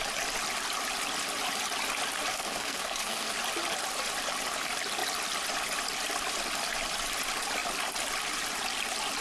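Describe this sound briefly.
Small tabletop cement waterfall fountain running: water trickles steadily from its step spouts and splashes into the pool of its basin.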